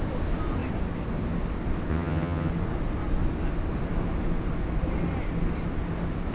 sonic scape of the city silenced by heavy machinery, which is located all around skydeck
Minato, Tokyo, Japan, 16 November, ~20:00